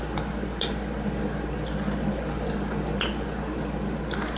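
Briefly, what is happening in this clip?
Mouth sounds of a person eating a turkey hoagie close to the microphone: chewing and lip smacks, heard as scattered sharp clicks over a steady low hum.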